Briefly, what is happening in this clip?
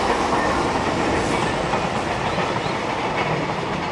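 JR Freight EH500 electric locomotive hauling a long container freight train past.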